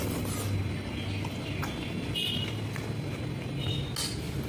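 Close-up eating sounds: a man chewing a handful of rice with his mouth near the microphone, with small wet mouth noises and fingers working food on a plate, and one sharp click about three and a half seconds in.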